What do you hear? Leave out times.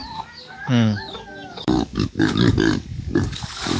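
Chickens feeding: hens clucking and chicks cheeping rapidly in quick high peeps. In the last part pigs grunt and squeal loudly in irregular bursts.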